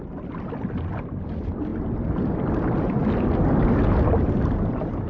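Rough sea water surging and churning underwater over a rocky reef, swelling to a loud rush about four seconds in and then easing.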